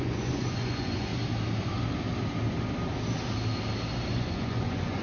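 Loud, steady machinery noise: an even rushing sound over a low hum, with faint high whistling tones.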